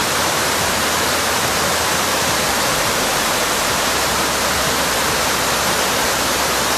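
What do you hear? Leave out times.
Waterfall cascading over mossy rock ledges into a creek.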